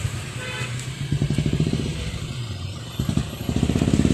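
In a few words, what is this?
road traffic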